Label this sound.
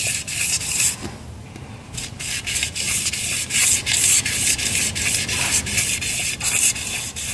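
sandpaper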